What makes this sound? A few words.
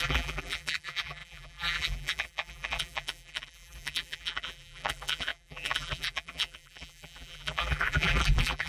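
skis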